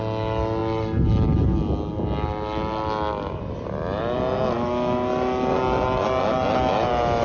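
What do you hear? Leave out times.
DLE 130 twin-cylinder two-stroke gasoline engine swinging a Falcon 28x10 propeller on a large-scale RC aerobatic plane in flight, during its break-in. The engine note rises and falls over and over as the throttle changes and the plane passes.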